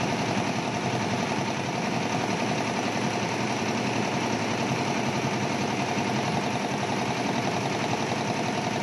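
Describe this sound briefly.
Multi-head computerized embroidery machine running, one needle stitching steadily through the fabric with an even, fast mechanical beat.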